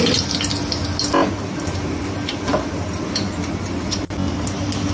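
Batter-coated stuffed spiny gourd frying in hot mustard oil: a sizzling crackle with scattered pops, loudest at the very start just after the piece goes into the oil, then settling to a steadier sizzle.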